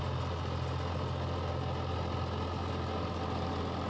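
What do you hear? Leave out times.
Swaraj tractor's diesel engine running steadily under load while it drives a super seeder's rotary tiller through rice stubble.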